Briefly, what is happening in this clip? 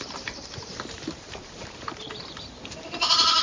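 Zwartbles lambs bleating: four separate calls, two faint and two clear.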